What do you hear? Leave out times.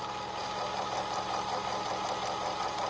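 Low steady hum with a couple of light clicks.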